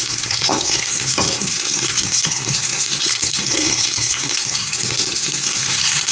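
Suji chilla batter frying in refined oil on a non-stick tawa: a steady sizzle with fine crackling of the oil bubbling around the edges of the batter.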